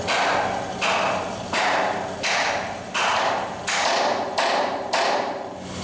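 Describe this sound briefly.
Hammer striking steel at a pipeline joint.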